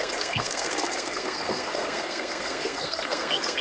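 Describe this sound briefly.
Outdoor ambience of a stream running steadily, with scattered short bird chirps and a steady high-pitched trill over it.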